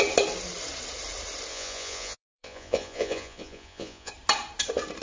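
Metal spatula stirring chicken curry in an aluminium pot, scraping and knocking against the pot's sides while the curry sizzles. The sound drops out for a moment about two seconds in; after that the sizzle is fainter and the spatula scrapes stand out as separate strokes.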